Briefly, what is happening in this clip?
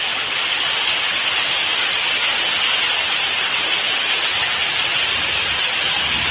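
Heavy rain falling steadily on concrete, with a stream of runoff pouring off a roof edge and splashing onto the wet ground.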